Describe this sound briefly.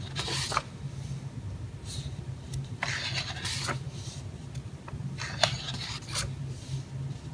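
Pages of a large hardcover photo book being turned one after another.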